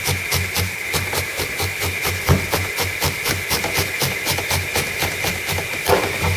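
Felting needle stabbing repeatedly through wool into the felting pad, tacking a shaped wool piece down: faint, quick, regular pokes about three or four a second, with a couple of firmer jabs.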